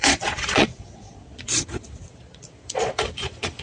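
Two short sharp clicks about half a second apart near the start, then near silence with a few faint light taps: a plastic bucket lid being handled with a metal screwdriver at its screw hole.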